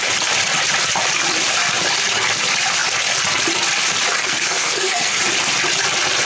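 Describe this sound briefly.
Flowing water rushing steadily and loudly, without a break.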